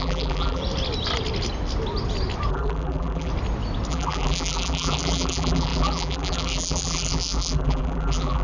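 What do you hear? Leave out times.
Goldfinches twittering at a seed feeder: bursts of high, tinkling chirps that come and go several times.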